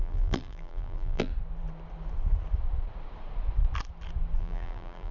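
Tomahawk chopping into a dead branch stub on a pine trunk to cut out fatwood. Three sharp chops about a second apart, then after a pause a longer, doubled crack about three and a half seconds in.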